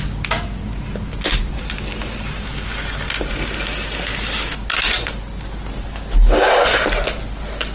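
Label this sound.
shrink wrap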